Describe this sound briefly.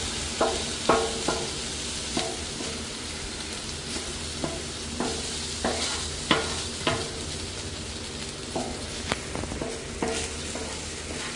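Rice sizzling on the steel plate of a Blackstone flat-top griddle while a wooden spatula chops and scrapes it, the spatula's edge striking the griddle in runs of sharp taps.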